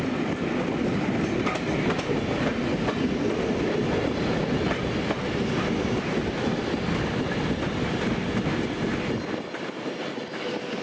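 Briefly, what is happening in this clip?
A rake of railtour passenger coaches rolling past and away on the track beside the platform, wheels running over the rails.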